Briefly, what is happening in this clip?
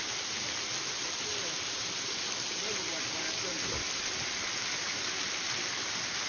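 Waterfall.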